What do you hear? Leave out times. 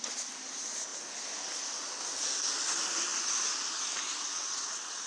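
A car passing on a wet road.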